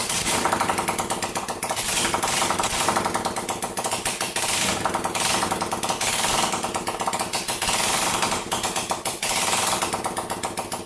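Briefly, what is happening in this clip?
Lifan 125 single-cylinder four-stroke engine in a Honda CT70 running with a rapid, even chugging beat. The throttle is blipped so the engine rises and falls in speed several times.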